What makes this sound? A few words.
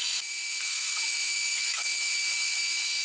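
arc welder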